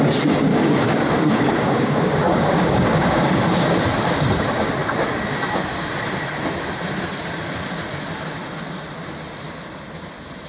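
Czech Railways Regionova diesel railcar passing close by, its wheels clattering over the rail joints. It is loudest at the start, then fades steadily as it moves away.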